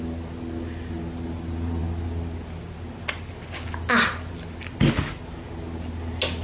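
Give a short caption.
Steady low electrical-style hum in a small room.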